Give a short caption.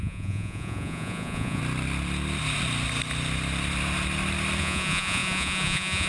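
Buell motorcycle engine on the move, slowing with falling pitch.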